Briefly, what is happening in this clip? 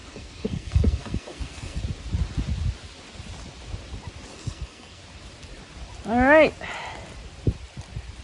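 Hands digging and sifting through loose garden soil for potatoes: soft scraping and rustling with irregular dull thumps.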